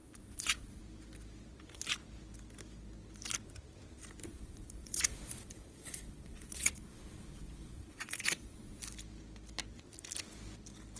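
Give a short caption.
Soft coloured clay being pulled apart by hand and pressed onto slime.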